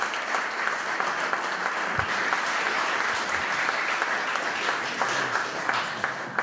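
Audience applauding: many people clapping in a steady patter, easing off near the end.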